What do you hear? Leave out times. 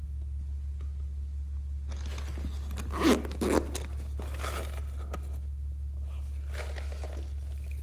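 A plastic container being worked open and handled by hand.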